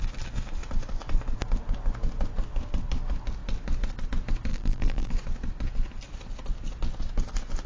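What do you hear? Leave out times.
Small paintbrush dabbing and stroking acrylic paint onto a stretched canvas on an easel: a quick, continuous run of soft taps and scratches of bristles against the canvas.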